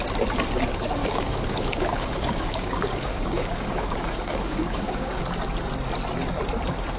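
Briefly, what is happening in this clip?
Small, partially frozen stream trickling and splashing over rocks and ice, a steady wash of water dotted with small drips and splashes.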